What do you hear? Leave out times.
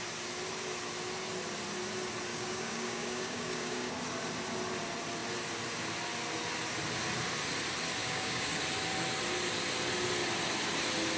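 Johnston street sweeper at work: its fan and gutter brooms make a loud, steady rush over the truck's engine.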